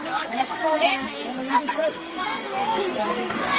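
A crowd of schoolchildren chattering close by, many voices overlapping at once; one voice says "hivi hapa" in Swahili about one and a half seconds in.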